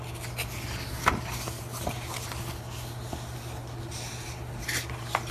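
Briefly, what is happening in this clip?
Pages of a picture book being turned by hand: soft paper rustling with a few light taps and crinkles.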